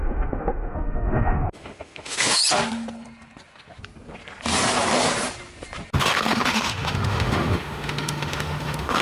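A car tyre rolling over objects and crushing them, with abrupt changes between short takes. Dense crunching and crackling runs from about two-thirds of the way in, as round crackers break and crumble under the tyre.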